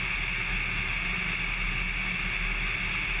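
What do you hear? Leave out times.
Cessna 182 single-engine piston aircraft's engine and propeller droning steadily in cruising flight.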